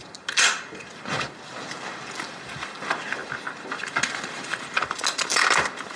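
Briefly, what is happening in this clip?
Rummaging through a bag and clothing: fabric rustling, with scattered small clicks and knocks as objects are handled.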